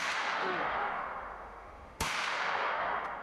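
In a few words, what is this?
carbine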